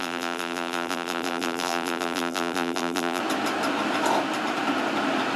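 Gilera Runner scooter's 172 cc Malossi two-stroke engine running steadily on the dyno rollers just after a full-throttle power run.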